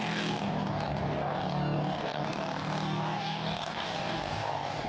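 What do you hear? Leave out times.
Rally cars at full throttle on a tarmac stage, among them a Subaru Impreza: engines revving up and dropping through gear changes, with a couple of short high squeals.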